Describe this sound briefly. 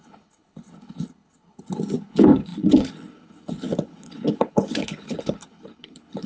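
Bark-chip bedding rustling and scraping in irregular bursts, with a few sharp clicks, as a garter snake and the live California toad it is swallowing shift and drag through the substrate.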